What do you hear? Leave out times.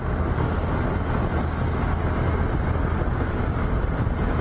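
Yamaha XT 660Z Ténéré's 660 cc single-cylinder engine cruising at highway speed under steady wind and road noise.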